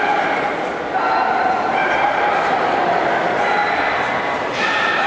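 Dogs whining and yipping with drawn-out high-pitched cries, over a steady murmur of crowd chatter in a large hall.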